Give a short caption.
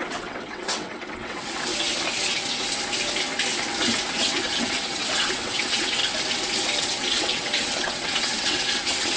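Pork chop frying in hot oil under the lid of a Presto electric fryer: a steady sizzling hiss with scattered crackles.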